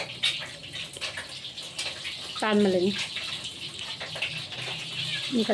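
Steady rain on a corrugated metal roof: a continuous hiss with scattered ticks of drops.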